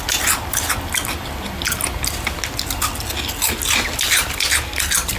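Chewing of crispy puffed mini rice cake bites topped with icing drizzle: faint, irregular little crunches.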